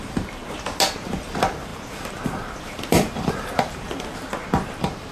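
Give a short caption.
Leatherman multi-tool pliers clicking against a knobby motorcycle tyre as they grip and work a nail out of the tread.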